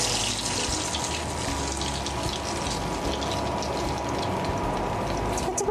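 Beaten egg batter sizzling and bubbling in a pan of hot deep-frying oil, loudest just after the batter goes in and easing off. Near the end a fast, even ticking and a held tone come in.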